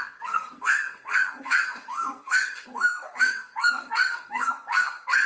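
A two-week-old golden retriever puppy crying in short, high squeals, repeated evenly about two or three times a second.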